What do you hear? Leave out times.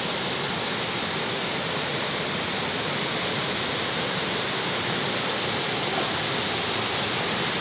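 Muddy floodwater rushing across a paved road in a steady, even rush, growing gradually a little louder.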